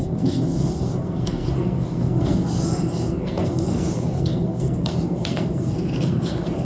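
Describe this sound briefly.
Hands rubbing and pressing a glued paper panel flat onto card: repeated soft brushing strokes of skin on paper.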